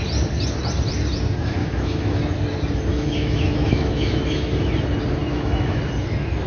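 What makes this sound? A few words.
bird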